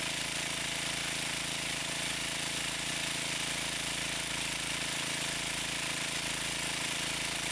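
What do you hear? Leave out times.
Engine-driven water pump running steadily, pumping water out of a lake.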